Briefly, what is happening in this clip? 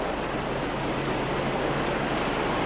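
Printing press running: a steady, even rushing noise with a faint low hum, growing slightly louder.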